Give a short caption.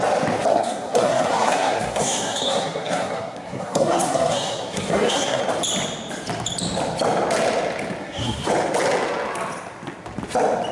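A racquetball rally: the ball cracks off racquets and the court walls in sharp, repeated impacts, each echoing around the enclosed court.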